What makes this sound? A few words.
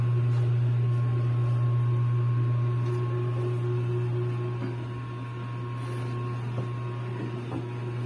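hum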